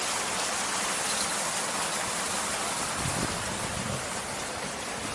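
A steady hiss of water, with a few soft low thumps about three to four seconds in.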